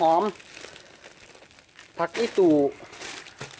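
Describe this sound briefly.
Hands rustling and crinkling wet leafy greens and spring onions in a plastic basin of water, in short irregular bursts.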